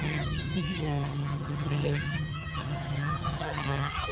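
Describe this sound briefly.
A crowd of children chattering and shouting.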